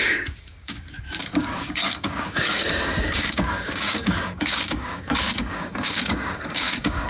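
Ratcheting clicks, about two or three a second, as the slack adjuster on a semi truck's steer-axle drum brake is wound with a wrench. The clicks are the brake being adjusted up, closing the gap between the shoes and the drum.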